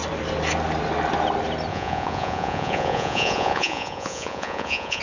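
A steady low hum over crowd chatter; the hum cuts off about three and a half seconds in. Then come a few sharp pops of a tennis ball being struck and bouncing during a rally.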